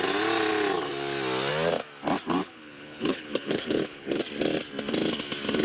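Two-stroke Honda CR dirt bike engine revving and rising in pitch as the bike pulls away. About one and a half seconds in it turns fainter and comes in short throttle bursts as the bike rides off, then revs up again near the end.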